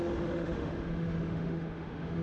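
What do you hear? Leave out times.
Electric motor and propeller of a GWS Slow Stick RC plane heard from a camera mounted on the airframe, running under power through takeoff and climb: a steady droning hum.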